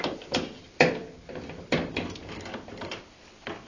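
Screwdriver undoing the screws that hold a washing machine's top panel: a run of irregular sharp clicks and scrapes as the screws are turned out.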